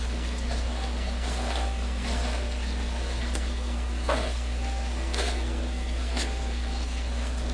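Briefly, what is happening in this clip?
Root barrier cloth rustling as it is handled and tucked down into a plastic barrel.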